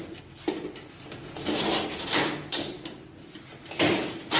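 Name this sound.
utility knife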